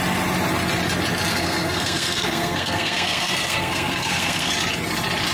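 Mahindra super seeder, drawn by a John Deere 5210 tractor, churning paddy straw and soil: a steady rasping, grinding noise, strongest in the middle. The tractor engine's hum underneath fades about half a second in.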